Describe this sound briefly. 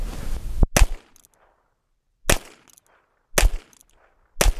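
Heritage Rough Rider .22LR single-action revolver firing a string of sharp shots.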